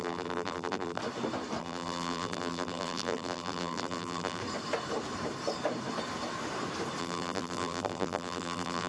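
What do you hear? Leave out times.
Industrial crushing machine running steadily.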